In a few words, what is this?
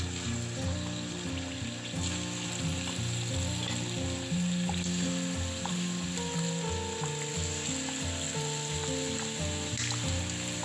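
frying food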